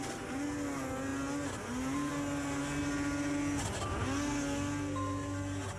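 Two-stroke Polaris snowmobile engine revving hard, its pitch dipping and climbing again several times as the throttle is blipped.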